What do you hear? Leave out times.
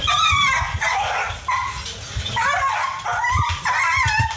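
A cornered dog yelping and whining over and over, short pitched cries one after another, as it is being caught with a catch net. Low knocks and handling noise run underneath.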